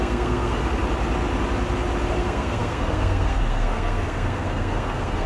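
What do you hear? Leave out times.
Engine running steadily: a low hum under a constant mechanical din.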